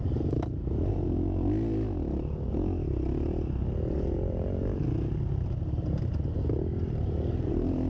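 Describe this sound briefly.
Dirt bike engine heard close up from the rider's own bike, running hard under load with revs rising and falling.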